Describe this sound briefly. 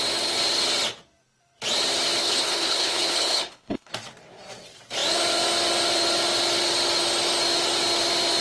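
Electric drain-cleaning machine spinning a chain-flail head on its cable inside a drain pipe to scour out a blockage.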